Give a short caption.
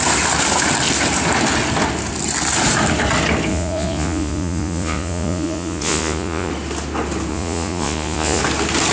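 Tracked hydraulic excavator working in demolition debris: a steady diesel engine drone with hydraulic whine rising and falling as the arm moves, and scattered crunching and cracking.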